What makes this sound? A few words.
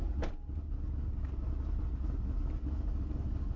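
car engine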